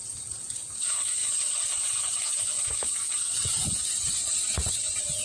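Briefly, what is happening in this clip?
Marinated steaks and corn sizzling on an electric tabletop grill.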